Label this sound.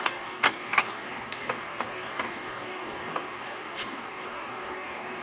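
colored pencils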